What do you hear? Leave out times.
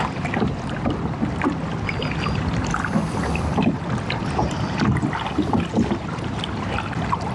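Choppy river current slapping and splashing against a fishing kayak's hull while it trolls, in many short irregular slaps.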